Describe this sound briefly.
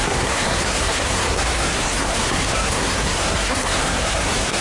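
Steady rainfall, a dense even hiss of drops.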